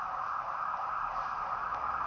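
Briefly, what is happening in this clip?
Emergency-vehicle siren wailing steadily after winding up.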